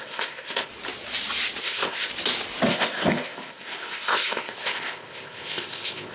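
A wooden front door being unlocked and opened: a scatter of short clicks and knocks, with a tail of studio audience laughter at the very start.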